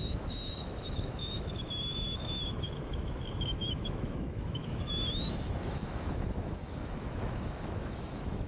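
Wind rushing and buffeting over the microphone of a camera riding on a radio-controlled slope-soaring glider in flight, with a thin high whistle running over it that wanders in pitch, dipping briefly about halfway and then rising higher for a few seconds.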